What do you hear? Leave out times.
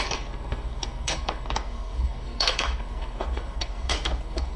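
Metal bolts, nuts and washers clicking and knocking as they are fitted by hand through a plywood jig into a wood-centred handcar wheel.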